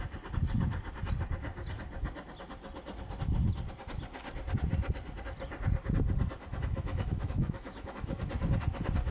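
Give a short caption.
Steam locomotive 34067 Tangmere, a Bulleid Battle of Britain class Pacific, approaching from a distance.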